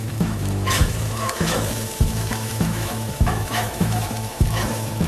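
Red snapper collars sizzling on a hot gas grill while a metal spatula scrapes under them along the grates to flip them, with a few short clicks of the spatula against the grate. The spatula is prying loose fish skin that has stuck to the grates.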